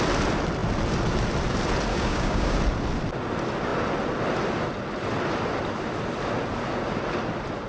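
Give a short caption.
Heavy rain from a severe thunderstorm pelting a moving vehicle, with tyres hissing on the flooded road.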